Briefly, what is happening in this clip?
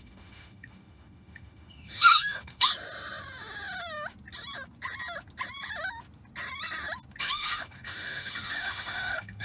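French Bulldog puppy whining in a car, unhappy with the ride.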